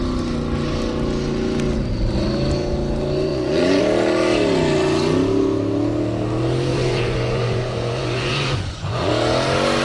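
Formula Offroad buggy's engine revving hard as it climbs a steep muddy hill, its pitch rising and falling with the throttle. About eight and a half seconds in it drops off briefly, then revs sharply up again.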